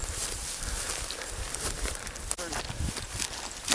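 Footsteps pushing through dry sagebrush and grass, with irregular rustling and crunching, over a low rumble of wind buffeting the microphone.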